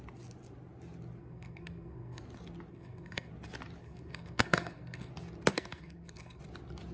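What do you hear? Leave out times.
A small cardboard soap box, Johnson's baby soap, being handled and opened by hand: scattered crinkles, rustles and sharp clicks of the carton and its flaps.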